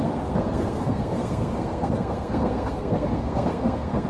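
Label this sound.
train horn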